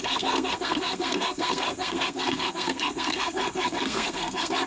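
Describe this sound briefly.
Hand saw with a thin spiral wire blade rasping through a wooden plank in quick, even back-and-forth strokes, cutting a round hole.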